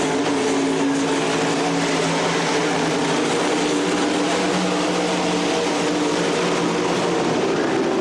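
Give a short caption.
A field of winged sprint cars racing on a dirt oval, their V8 engines loud and continuous, with several engine notes rising and falling as the cars work around the track.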